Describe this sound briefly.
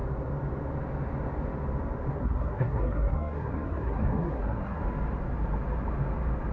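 Car driving at road speed, heard from inside the cabin: a steady low rumble of engine and tyre noise with a faint steady whine.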